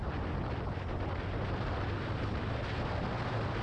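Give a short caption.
Benelli TNT 25's 249 cc single-cylinder engine running under way, with heavy wind noise buffeting the microphone.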